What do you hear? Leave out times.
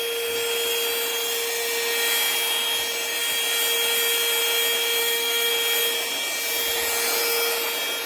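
Perysmith K2 cordless stick vacuum running steadily, a constant motor whine over rushing air, as its floor head is pushed over tiles sucking up spilled flour.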